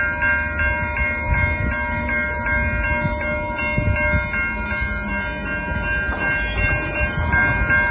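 Railroad crossing warning bell ringing steadily, about three strokes a second, over a low rumble, as it signals an approaching train.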